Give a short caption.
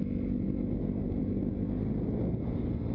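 Kawasaki KX250F's single-cylinder four-stroke engine running hard, revving up and down repeatedly as the throttle is opened and closed through the corners and straights.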